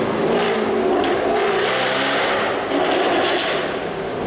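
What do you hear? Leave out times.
Jaguar F-Type R's supercharged 5.0-litre V8 exhaust revving and accelerating hard in several pulls, rising and falling in pitch.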